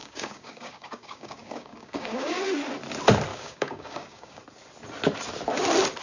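Rustling of a suitcase's fabric lining and divider as it is handled and moved, with one sharp click or knock a little past halfway and a few lighter ticks.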